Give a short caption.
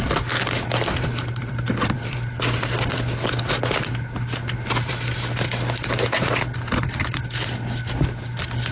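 Photocards in plastic sleeves being slid into a clear plastic binder pocket page: faint plastic crinkling and rustling with scattered small clicks and taps, over a steady low hum.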